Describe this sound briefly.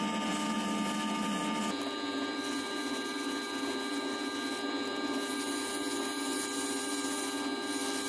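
An 1893 Strube & Fils lathe running steadily.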